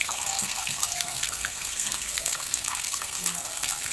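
Water trickling steadily with small drips and splashes, as from a fish pond's water feature.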